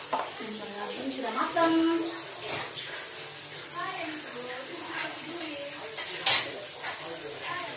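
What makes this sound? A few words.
frying food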